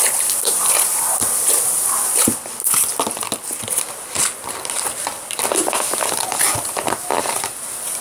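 Light-blue slime being squeezed and pulled apart by hand, giving irregular crackling and sharp clicking pops; in the second half it is pushed into a clear plastic tub.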